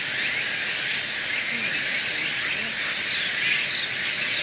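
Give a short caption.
Park woodland ambience.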